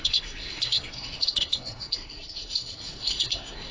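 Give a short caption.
European goldfinch singing: a fast, continuous twittering of high chirps and trills, broken by short pauses between phrases a few times.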